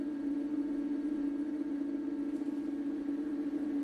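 Cycleboard Rover Gen 2 electric scooter's motor running its wheel with a steady hum. The brake has been re-fitted and no rubbing is heard: just the motor.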